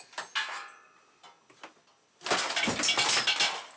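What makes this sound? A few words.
metal tools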